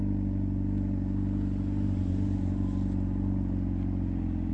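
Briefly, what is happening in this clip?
Motorcycle engine running under way.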